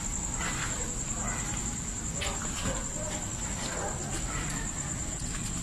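Crickets chirring in a steady high trill, with soft footsteps and a single sharper click about two and a half seconds in.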